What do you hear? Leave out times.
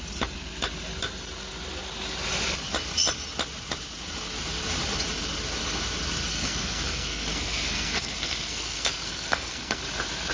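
Hand hammer striking red-hot steel on an anvil.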